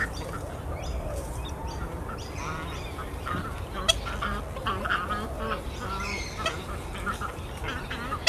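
Purple swamphen giving a run of short, repeated calls, like hiccups, with a louder burst of calls near the end.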